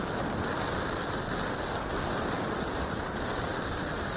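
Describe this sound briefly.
Wind rushing over an RC glider's onboard camera in flight: a steady rush of airflow, with faint high whistles that rise and fall in pitch now and then.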